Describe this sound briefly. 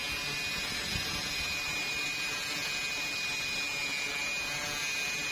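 Angle grinder with an abrasive disc grinding rusty steel plate.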